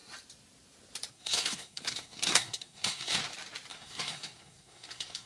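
Packing material rustling as a can is unwrapped and taken out of a parcel. The rustles come in short, irregular bursts, starting about half a second in.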